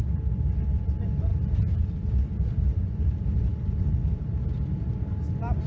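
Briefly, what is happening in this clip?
Cabin noise of a Boeing 787-9 airliner rolling on the ground: a steady, loud low rumble of engines and airframe.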